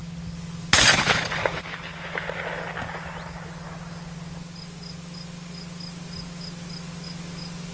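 A single shotgun shot about a second in, its report echoing away over about a second. Later, faint evenly spaced high chirps, about four a second, come in over a low steady hum.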